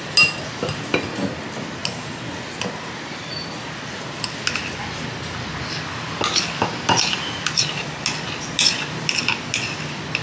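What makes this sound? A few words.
spoon on glass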